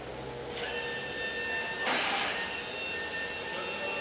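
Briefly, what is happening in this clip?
Industrial welding robot cell running.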